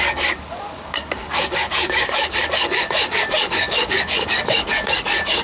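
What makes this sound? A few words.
file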